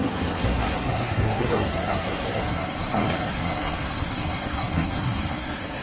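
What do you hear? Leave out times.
Steam-hauled heritage train carriages running along the track.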